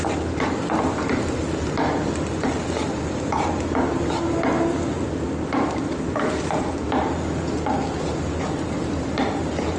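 Spatula scraping and tapping against a nonstick pan as dry sago pearls are stirred and roasted in a little ghee, in irregular strokes over a steady sizzle. It cuts off suddenly near the end.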